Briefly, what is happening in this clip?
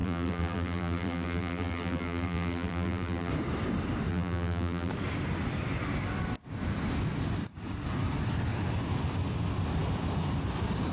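Freight train of autorack cars rolling past, a steady noise of wheels running on the rails.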